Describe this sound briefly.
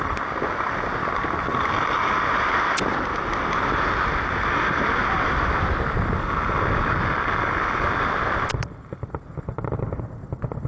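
Aerial fireworks shells bursting.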